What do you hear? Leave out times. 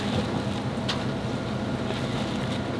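Gloved hands toss and mix cooked rice in a large stainless steel bowl, over a steady kitchen hum.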